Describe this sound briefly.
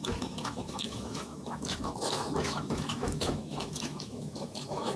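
People chewing mouthfuls of rice and dal eaten by hand, close-miked: a steady stream of short wet clicks and smacks.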